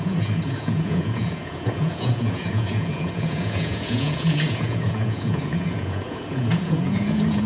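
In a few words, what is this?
water tap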